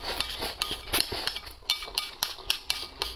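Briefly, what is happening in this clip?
Wooden chopsticks clicking and scraping rapidly against the rim of a ceramic bowl as rice is shoveled from the bowl held at the mouth, picked up close by a clip-on microphone.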